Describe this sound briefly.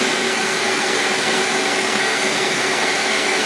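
Running noise inside a moving train carriage: a steady rush with a constant hum of several held tones.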